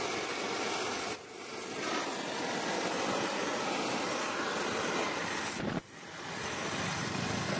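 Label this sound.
gas torch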